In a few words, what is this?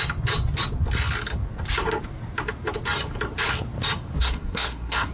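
ratchet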